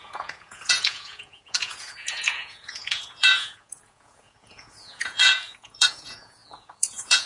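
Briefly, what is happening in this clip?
People eating rice by hand from stainless steel plates: scattered light clicks and scrapes of fingers and rice against the metal plates.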